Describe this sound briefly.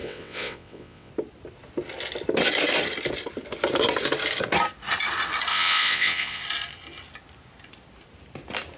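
Close-up hand handling of plastic packaging and containers: separate bursts of plastic crinkling and tearing mixed with sharp clicks and taps.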